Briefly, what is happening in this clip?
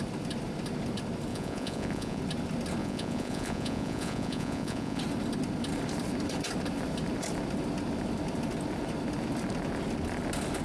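Car driving along a paved road, heard from inside the cabin: a steady rumble of engine and tyres, with a few short clicks and rattles.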